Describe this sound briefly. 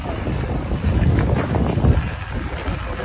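Wind buffeting the phone's microphone in a steady low rumble, with indistinct voices of people around.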